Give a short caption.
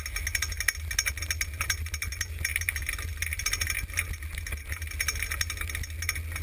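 Wheeled dryland dog-sled rig rolling at about 25 km/h over a dirt trail, a loud, steady rumble close to the microphone, mixed with wind noise.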